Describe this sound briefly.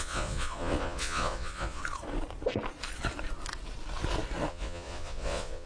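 Close-miked crunching and chewing of mouthfuls of freezer frost: the ice crystals crackle in a dense, continuous run of small crunches between the teeth.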